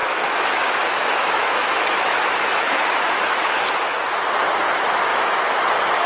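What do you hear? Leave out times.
Mountain stream rushing over boulders in small cascades.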